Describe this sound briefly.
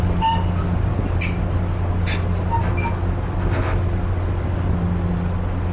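Railroad passenger coach in motion, heard from inside its open end vestibule: a steady low rumble of wheels on rail. Over it come scattered short metallic clanks and rattles.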